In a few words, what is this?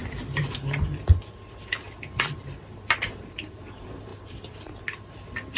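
toy blocks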